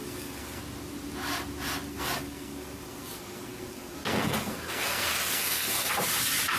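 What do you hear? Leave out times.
Light taps and knocks from a child painting at a wooden easel, paintbrushes against the paper and the paint tray.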